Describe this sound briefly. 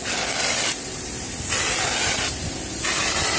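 Compressed-air texture spray gun spraying textured paint onto a wall in short bursts.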